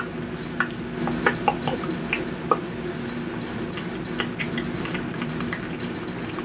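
Scattered small clicks and short squeaky ticks, coming in a cluster about a second in and again near the end, over a steady low hum.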